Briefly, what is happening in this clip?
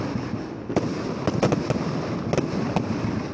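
Fireworks display going off.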